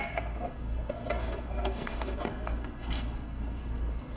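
Metal engine parts being handled on a workbench: a sharp clink at the start, then scattered lighter taps and clicks as a two-stroke engine side cover and its screws are fitted.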